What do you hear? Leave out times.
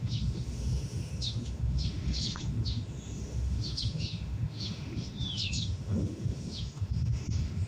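Small birds chirping: many short, high chirps with a few falling notes, over a faint low rumble.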